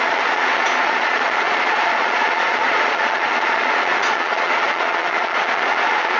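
Circular looms weaving woven-bag fabric, several running at once: a steady, dense mechanical whir with a few faint ticks.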